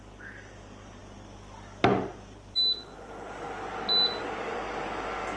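A stainless steel saucepan is set down on a glass induction hob with a ringing clank, then the hob's touch controls give two short beeps. The hob starts running with a steady fan hum and a faint high whine.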